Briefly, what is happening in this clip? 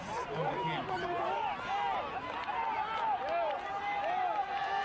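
Many voices shouting and cheering at once, overlapping so that no words come through.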